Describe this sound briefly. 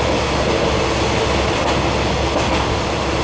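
KiHa 120 diesel railcar running along the line, heard from inside the car.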